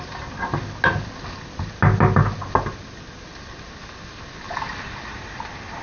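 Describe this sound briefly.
A wooden spoon stirs peas in a stainless steel pot, giving a run of knocks and clatter against the pot.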